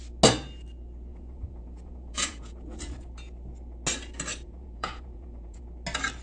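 Metal spatula clinking and scraping against a glass baking dish while lifting out cubes of set gelatin: scattered sharp clinks, the loudest about half a second in and a quick run of them near the end.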